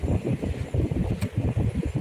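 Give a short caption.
Steady low rumbling noise with a few faint clicks spread through it.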